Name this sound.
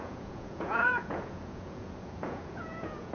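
cat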